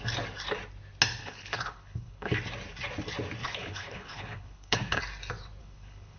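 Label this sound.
stirring batter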